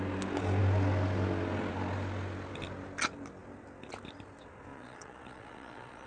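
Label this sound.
car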